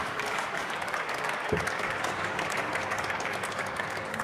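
Applause from members of parliament in a large plenary hall: a dense patter of clapping that slowly dies away.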